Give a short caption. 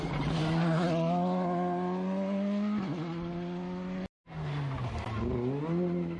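Rally car engines revving hard through the gears as the cars pass on a tarmac stage. The pitch climbs and drops with each gear change, with breaks between several cars in succession.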